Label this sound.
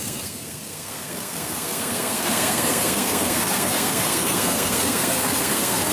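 stream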